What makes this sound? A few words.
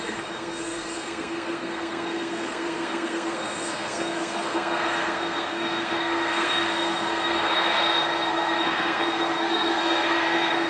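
jet engine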